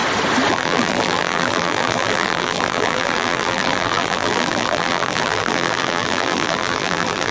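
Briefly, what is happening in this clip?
Shallow rocky stream rushing over stones, a steady rush of water.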